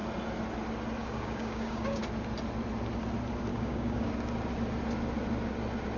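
1979 Dodge Adventurer pickup's 318 V8 idling steadily, heard from inside the cab as an even low hum.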